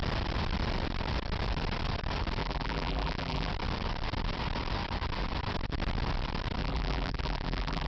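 Motorcycle ridden at road speed, heard from a camera mounted on the bike: a loud, steady, even rush of engine and wind noise.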